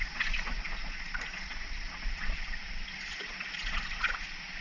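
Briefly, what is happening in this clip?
Small splashes and water sloshing as a hooked channel catfish is handled at the river's surface, with scattered light ticks and taps throughout.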